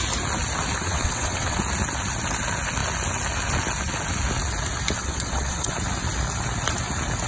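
Wood fire burning under a pot on a grill: a low, steady rumble and hiss, with one sharp crackle about six and a half seconds in.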